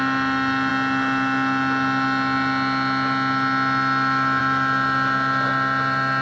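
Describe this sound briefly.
Doosan CNC machining centre milling a 6082 aluminium plate: the spindle and end mill give a steady whine of several held tones over a low hum.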